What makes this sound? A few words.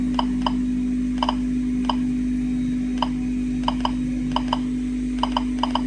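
Geiger counter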